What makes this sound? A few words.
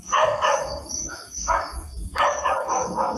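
dog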